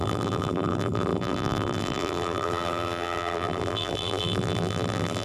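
A small engine running steadily, with three short high beeps about four seconds in.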